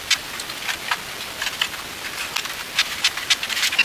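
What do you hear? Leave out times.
Scattered light clicks and taps, at irregular times, of metal brackets and plastic parts being handled and fitted into the open chassis of a Dell 4350 projector during reassembly.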